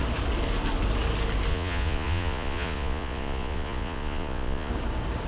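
City street traffic on rain-wet pavement: cars driving past with the hiss of tyres on water over a steady low rumble, the hiss swelling a little in the middle.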